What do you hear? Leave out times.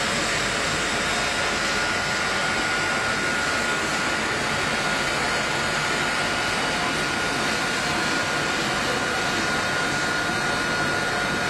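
Drip irrigation tape extrusion line running: a steady, loud machine drone with a constant high-pitched whine held through it.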